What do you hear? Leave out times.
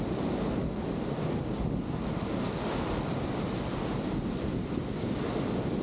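Breaking surf and foaming whitewater washing around the camera in shallow water, with wind buffeting the microphone: a loud, steady rush with constant gusty flutter.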